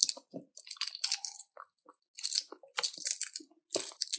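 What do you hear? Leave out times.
A person chewing crunchy food close to the microphone: a steady run of irregular, crisp crunches.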